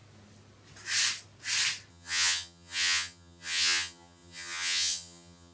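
Blackboard duster wiping chalk off a chalkboard in six back-and-forth strokes, a hiss with each stroke about two-thirds of a second apart, the last stroke longer.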